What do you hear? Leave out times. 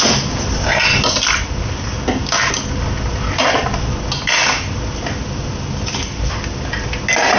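Cooked crabs dropped one by one from a metal tray into a wok, their shells knocking and clattering against the tray and pan. About half a dozen separate knocks.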